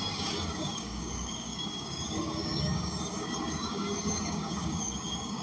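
Interior of an ENC Axess city bus under way: its Cummins Westport L9N natural-gas inline-six and Voith automatic transmission running with steady road rumble, and faint high whines that rise and fall.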